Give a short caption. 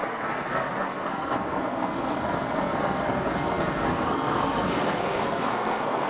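LNER A4 class three-cylinder steam locomotive (No. 4464 Bittern) running through at speed with a train of coaches.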